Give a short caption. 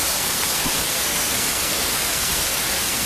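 Steady hiss with a few brief clicks.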